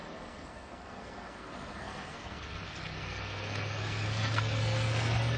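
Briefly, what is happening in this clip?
Two BMW M cars accelerating hard one after the other. First a BMW M4 F82 pulls away, its engine note climbing with gear changes before it cuts off suddenly.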